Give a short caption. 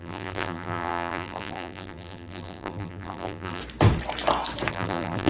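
Hands squishing and folding foamy shaving cream into slime, with faint sticky squelching and crackling.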